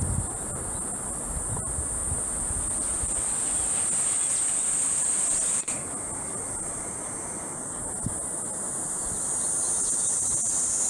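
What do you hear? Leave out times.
Cicadas buzzing in a steady, high, unbroken drone.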